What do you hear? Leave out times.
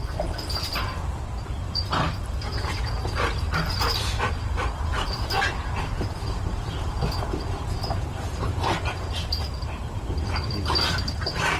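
Two dogs, a Rhodesian Ridgeback and a white dog, play-fighting on a sofa.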